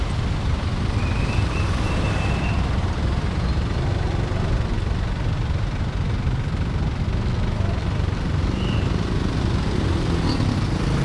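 Steady low rumble of motor traffic heard from a scooter in slow-moving traffic, close behind an idling utility truck.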